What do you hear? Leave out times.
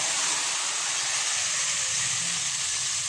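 Hot oil tadka with fried onions poured into a pot of kadhi, sizzling loudly as the oil hits the liquid.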